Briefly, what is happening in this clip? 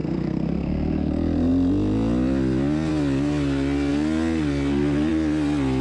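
Suzuki RM-Z 250 four-stroke single-cylinder motocross engine working hard under throttle up a steep sandy hill climb, its pitch rising and wavering with the throttle.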